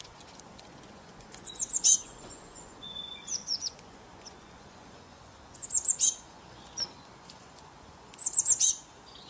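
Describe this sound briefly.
Small songbirds calling and singing outdoors.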